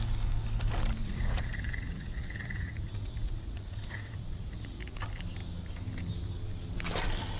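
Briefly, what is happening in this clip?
Handling and wind rumble on a GoPro microphone while a spinning reel is worked during a lure retrieve, with a couple of sharp clicks and faint short chirps.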